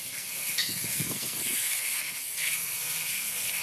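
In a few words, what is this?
hose spray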